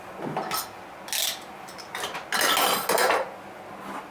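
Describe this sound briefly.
A heavy side of stiff 7–8 oz leather being unrolled and flattened on a wooden table: a few short rustling, flapping crackles.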